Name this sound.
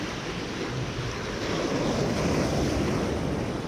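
ocean waves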